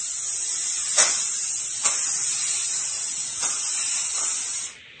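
Handheld aerosol paint sprayer hissing steadily as it sprays a light coat of paint onto a plastic console. It stops about four and a half seconds in, then gives one short puff just before the end.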